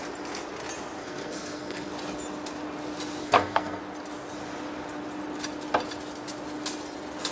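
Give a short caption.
Heavy-duty face lathe turning a large steel rotor shaft: a steady machine hum with one constant tone.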